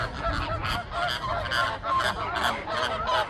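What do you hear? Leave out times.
A flock of American flamingos honking.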